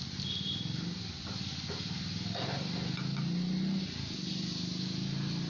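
A low mechanical hum that rises slightly in pitch about three and a half seconds in, with scattered light clicks and taps.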